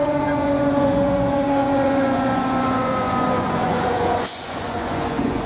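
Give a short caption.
Fire truck siren winding down.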